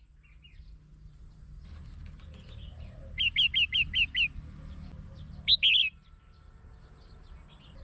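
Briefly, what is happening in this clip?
Red-whiskered bulbul calling.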